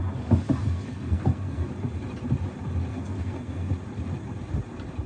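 Siemens WM14S794GB front-loading washing machine on a maintenance wash: the drum turns and sloshes its sudsy water, with a low steady hum under irregular splashes and knocks that pick up at the start.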